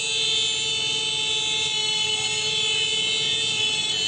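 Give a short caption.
Many motorcycle horns held down at once in a steady, continuous blare, over the running engines of a motorcycle convoy.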